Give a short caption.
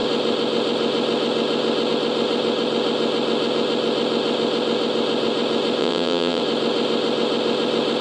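Model Rosenbauer Panther 6x6 airport fire truck running steadily while its roof monitor sprays water, a constant engine-like drone.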